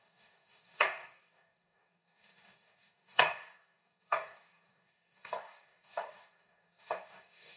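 A large kitchen knife chopping red onion on a wooden cutting board: about eight separate chops at uneven gaps, the two loudest about a second and a half and nearly three and a half seconds in.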